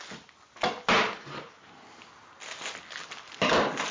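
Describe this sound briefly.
Plastic packaging wrap crinkling and rustling as steel stand parts are unwrapped by hand, with irregular thunks and knocks as the parts are handled and set down on a wooden bench.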